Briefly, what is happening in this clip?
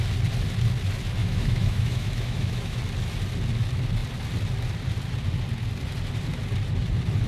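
Heavy rain beating on a car's roof and windscreen, heard from inside the cabin, over the steady low rumble of the car's engine and tyres on the wet road.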